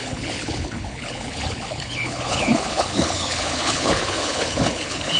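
Splashing of a swimmer doing butterfly stroke, arms and body striking the water in repeated strokes that start about two and a half seconds in.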